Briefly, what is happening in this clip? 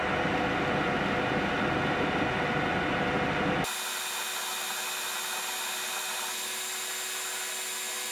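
Metal lathe turning a bar, taking a 1 mm depth-of-cut pass to reduce its diameter: a steady machining whir with several high, steady whining tones.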